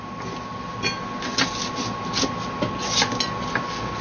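Scattered light clicks and soft rustles of hands handling double-stick tape, over a steady faint high-pitched hum.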